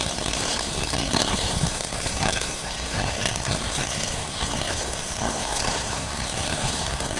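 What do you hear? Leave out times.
MIG welder laying a bead on steel plate: a steady arc buzz with a low electrical hum under it.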